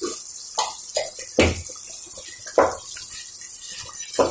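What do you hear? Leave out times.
Spoon stirring ginger-garlic paste into a thick, wet chicken curry in a cooking pot: irregular knocks and scrapes of the spoon against the pot with soft wet sloshing.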